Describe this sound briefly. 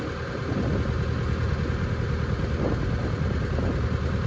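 A motorboat's engine running steadily under way, with water rushing and splashing past the hull.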